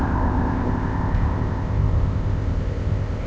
Cafova ulica, Trg Borisa Kidriča, Maribor, Slovenia - corners for one minute
one minute for this corner: Cafova ulica and Trg Borisa Kidriča